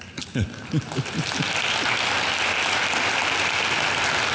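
A few short laughs, then a congregation's applause builds about one and a half seconds in and continues steadily.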